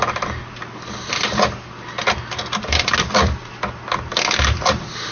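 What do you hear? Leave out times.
Irregular small clicks, scrapes and rustles of solid copper 12/2 Romex wires being twisted together, by hand and with lineman's pliers. A faint steady low hum runs underneath.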